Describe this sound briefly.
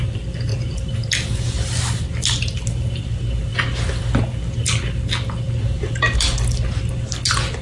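A person chewing food close to the microphone, with many short, irregular clicks and smacks of eating and chopsticks on a plate, over a steady low hum.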